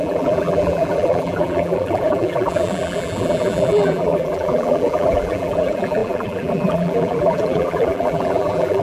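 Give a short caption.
Muffled underwater sound picked up through a camera's waterproof housing: steady water noise with gurgling from scuba divers' regulators, and a few brief hissing bursts of exhaled bubbles.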